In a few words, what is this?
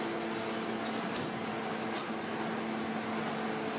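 fire engine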